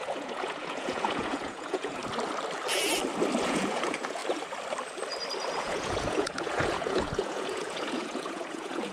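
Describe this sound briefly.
River water rushing steadily past, the flow of a trout river running high.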